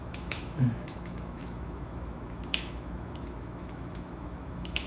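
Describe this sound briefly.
Sharp, irregular metallic clicks and taps of a steel hex key turning screws in a small aluminium RC hydraulic valve block as it is assembled by hand.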